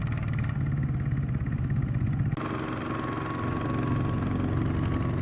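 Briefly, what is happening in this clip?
Single-cylinder diesel engine of a two-wheel walking tractor running steadily under load as it hauls a loaded trailer through mud.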